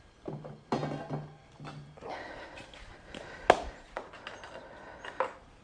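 Handling and rummaging noises as objects are picked up and moved: several knocks and clunks, with one sharp clack about two-thirds of the way through.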